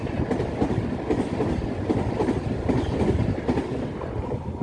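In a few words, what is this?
train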